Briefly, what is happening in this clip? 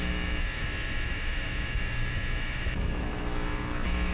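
Steady electric hum made of several fixed tones.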